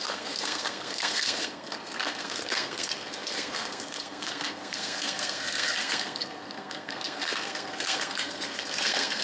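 Butter paper crinkling and crackling as it is peeled off a frozen cake, in many irregular crackles.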